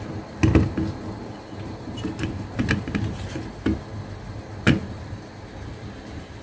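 Raw carrot chunks knocking against a stainless steel bowl as they are moved by hand: scattered light knocks and clicks, the sharpest just over half a second in and again about four and a half seconds in.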